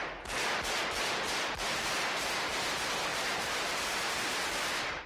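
Automatic gunfire from Guardia Civil submachine guns fired inside a large parliament chamber. It is a dense, unbroken clatter that fills the hall and stops abruptly near the end.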